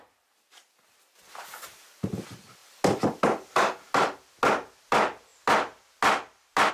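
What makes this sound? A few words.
hammer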